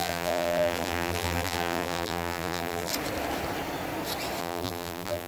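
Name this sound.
dove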